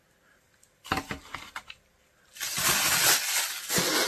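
A few light clicks and knocks from handling a parcel, then from about two and a half seconds in a steady rustling of packaging being unwrapped.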